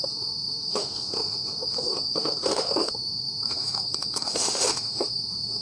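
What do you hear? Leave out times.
Crickets chirring in a continuous high drone.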